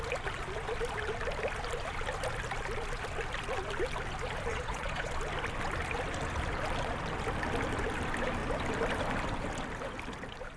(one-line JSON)
{"title": "Grand Glaize Creek, Valley Park, Missouri, USA - Grand Glaize Creek", "date": "2022-01-09 14:54:00", "description": "Recording of Grand Glaize Creek and autos crossing bridge.", "latitude": "38.55", "longitude": "-90.46", "altitude": "128", "timezone": "America/Chicago"}